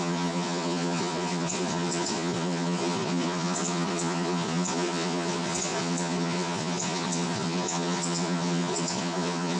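Scattered computer mouse and keyboard clicks, about a dozen at irregular intervals, over a steady electrical hum and hiss.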